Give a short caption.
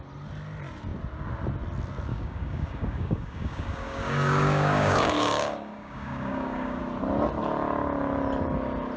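A 2016 Dodge Charger SRT 392's 6.4-litre HEMI V8, its mufflers removed, accelerating with the exhaust note rising in pitch.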